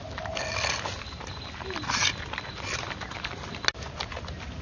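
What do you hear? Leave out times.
Live climbing perch flopping and slapping on bare packed earth.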